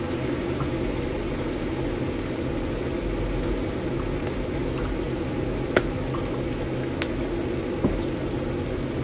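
Pork belly adobo simmering in its soy-sauce liquid, bubbling steadily as the water boils down, with three sharp pops in the second half.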